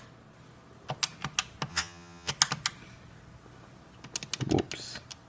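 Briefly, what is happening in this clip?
Keypad buttons on a Cisco 7945 IP desk phone being pressed, sharp clicks in several short runs with pauses between, as a user ID and password are keyed in.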